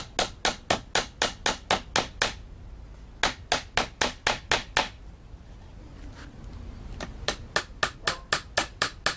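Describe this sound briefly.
Small hammer driving thin nails into a wooden frame strip.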